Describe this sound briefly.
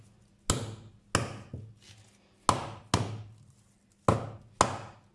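A whole oven-baked coconut being struck hard, about ten sharp knocks at uneven intervals, each with a short ring, to crack its shell so the husk comes away.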